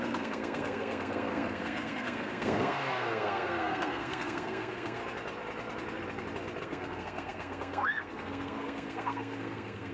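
A small engine revving, its pitch falling and then dropping and climbing again about three seconds in, over a dense noisy din. A brief high rising squeal comes about eight seconds in.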